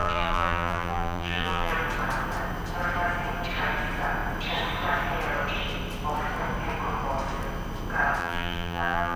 departure and arival announcements, water drops, glitchy sound of the train nearby.